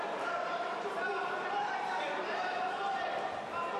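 Overlapping voices in a large, echoing sports hall, with a few dull thuds among them.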